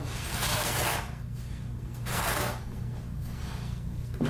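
Two brief bouts of scraping from tools and hands working mortar in a plastic bucket, then a light knock near the end.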